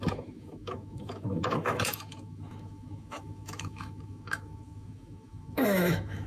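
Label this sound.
plastic toys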